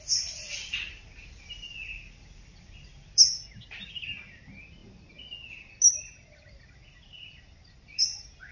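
Birds chirping, with a sharp high call repeating about every two and a half seconds among quicker lower chirps, over a faint low background noise.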